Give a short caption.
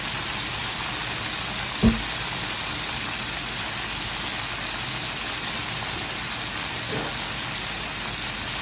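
Oil bubbling and sizzling steadily in a carbon-steel wok as lobster, crab and chicken wing pieces deep-fry.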